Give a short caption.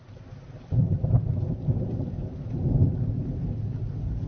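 Rain with a long roll of thunder.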